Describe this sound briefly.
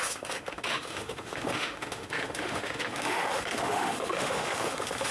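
Hard plastic clicking, rattling and knocking, with the cardboard box and plastic packaging tray creaking, as a toy dinosaur figure is tugged hard against the plastic fasteners holding it to its base.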